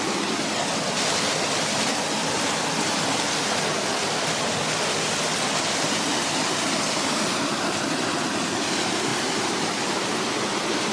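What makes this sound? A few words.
stream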